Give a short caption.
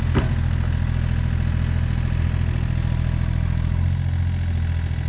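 A compact construction machine's diesel engine idling steadily.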